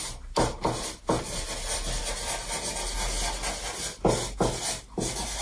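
Marker pen writing on a large paper sheet fixed to a wall: faint scratching of the felt tip on paper, with a few short, louder strokes here and there.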